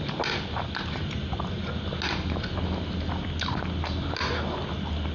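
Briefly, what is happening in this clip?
Close-miked mouth sounds of a person eating spicy instant noodles with chopsticks: wet chewing and slurping, with many short sharp clicks and smacks scattered irregularly throughout.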